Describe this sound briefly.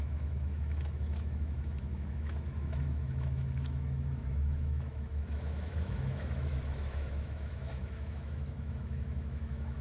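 Large motor yacht's diesel engines running in a steady low rumble while it manoeuvres to dock.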